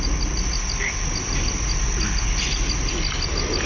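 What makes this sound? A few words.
cricket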